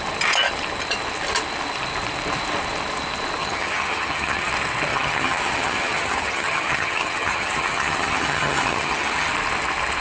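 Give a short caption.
A pot of moonfish and okra in vinegar broth simmering, with a steady bubbling hiss.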